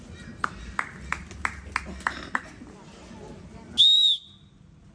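About seven sharp knocks, roughly three a second, then about four seconds in a single short, loud whistle blast.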